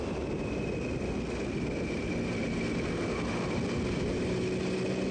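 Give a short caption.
Triumph Sprint ST 1050's three-cylinder engine running at a steady road speed, its note rising and falling gently, under a constant rush of wind. A faint high whine drifts slowly up and down in pitch.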